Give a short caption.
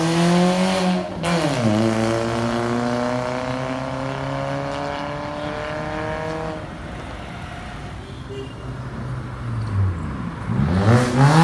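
Car engine through an aftermarket valvetronic exhaust, its resonator and rear muffler replaced with straight pipe: the revs climb and drop again and again.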